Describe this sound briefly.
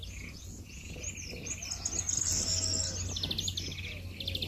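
Many small birds chirping and twittering, with calls overlapping and repeating throughout, over a low steady hum.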